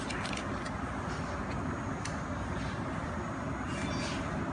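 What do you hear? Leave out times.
A steady low background rumble, with a few brief faint rustles and clicks of a stack of trading cards being handled and shuffled.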